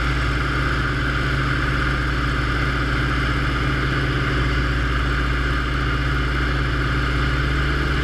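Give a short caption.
Yak-52's nine-cylinder M-14P radial engine and propeller running steadily in cruise flight, heard from inside the cockpit.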